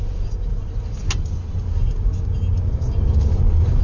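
Low, steady rumble of a car on the move, heard from inside the cabin, with a single sharp click about a second in.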